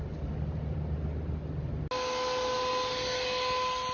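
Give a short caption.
Steady low electric hum of the Tesla Model 3's coolant pumps running after the low-voltage battery is connected, while the coolant loop bleeds.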